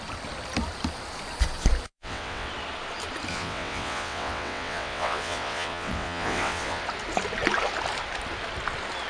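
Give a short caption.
River water rushing and splashing around a kayak in shoals, with short paddle splashes.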